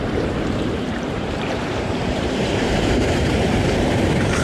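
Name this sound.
ocean surf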